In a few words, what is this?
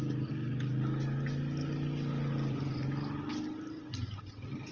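vehicle engine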